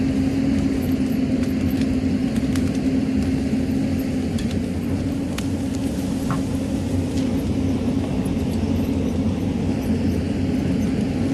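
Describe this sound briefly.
Hyundai crawler excavator's diesel engine running steadily while the bucket digs into the hillside, a constant hum whose pitch lifts slightly a couple of times as the hydraulics work. A few faint ticks of soil and stones are heard.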